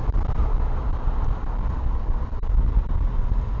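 Steady low rumble of a motorcycle being ridden through city traffic: engine, wind and road noise picked up by a camera on the bike.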